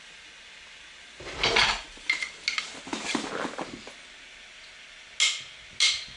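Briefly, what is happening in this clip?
Scattered knocks and clatter.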